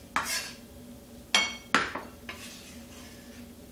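A ceramic bowl and a kitchen knife knocking and clinking against a wooden cutting board as chopped chillies are moved into the bowl. There are three sharp knocks: one about a third of a second in, then two close together around one and a half seconds in, the first of these with a short ring.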